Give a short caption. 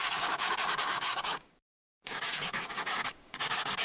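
Pen-on-paper writing sound.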